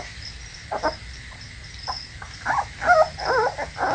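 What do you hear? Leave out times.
Feeder crickets in lizard tanks chirping steadily and high-pitched, under soft, wavering squeaks and whimpers from 3.5-week-old American Bully puppies.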